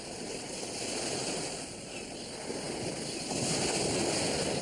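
Ocean surf washing onto a beach: a steady rush of waves that swells louder about three and a half seconds in.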